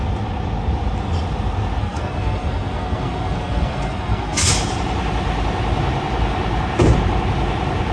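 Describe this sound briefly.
Truck horns sounding.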